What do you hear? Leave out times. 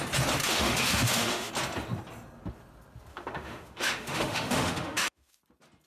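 Steel cattle squeeze chute clanging and rattling as a heifer is moved in and caught in the headgate: a run of metal bangs, knocks and thuds from the gates and levers.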